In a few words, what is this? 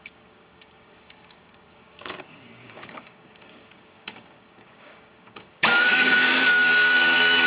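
power driver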